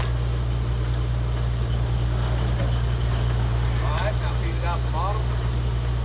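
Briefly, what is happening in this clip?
Well-drilling rig's engine running at a steady low drone, with a few sharp metal knocks and clanks as the steel mud pit is lifted back onto the rig.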